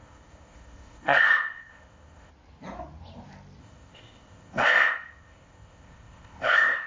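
Terrier puppy barking at a cat to get it to play: three loud, sharp single barks a couple of seconds apart, with a fainter bark between the first two.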